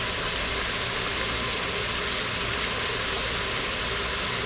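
Diced chicken searing in melted butter in an Instant Pot's stainless inner pot on sauté: a steady, even sizzle as the cold meat sticks to the hot bottom before it lifts.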